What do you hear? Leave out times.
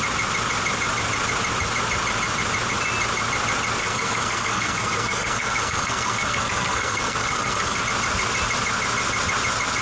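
Diesel truck engine idling steadily with a fast, even clatter.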